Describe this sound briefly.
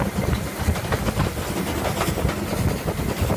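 Steam-hauled train running, heard from just behind the tender of Ivatt Class 4MT 2-6-0 locomotive No. 43106: a steady low rumble of wheels on the rails and the working engine, with wind buffeting the microphone held out of the coach window.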